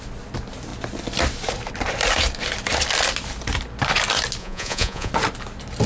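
Foil-wrapped trading-card packs and their cardboard box being handled. There is crinkling and rustling as the packs are taken out and stacked, with several separate sharp crinkles.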